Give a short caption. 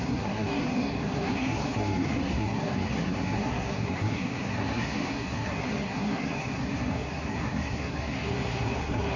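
Double-stack intermodal freight train passing at speed on the adjacent track: a steady rumble and rush of steel wheels on rail with some clickety-clack.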